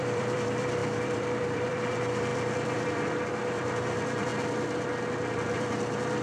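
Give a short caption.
Clausing metal lathe running steadily, its single-point tool taking a threading pass along an Acme thread; a constant hum with one clear steady tone.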